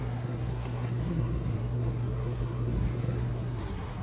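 Steady low hum of a vehicle engine running, over general street traffic noise; the hum drops away shortly before the end.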